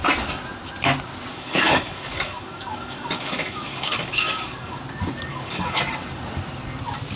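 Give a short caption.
Kitchen knife slicing white button mushrooms on a wooden cutting board.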